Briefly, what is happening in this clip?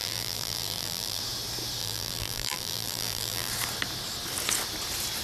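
Insects chirring steadily in the grass, with a few short sharp clicks.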